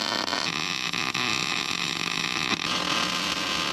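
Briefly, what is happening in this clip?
Metalwork repair on cracked old farm equipment.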